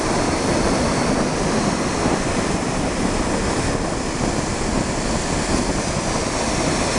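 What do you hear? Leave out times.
Surf breaking on a sandy beach, with wind blowing across the microphone.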